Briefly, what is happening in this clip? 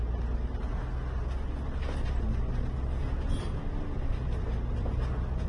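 Alexander Dennis Enviro 500 MMC double-decker bus heard from inside the cabin, engine and drivetrain pulling the bus along.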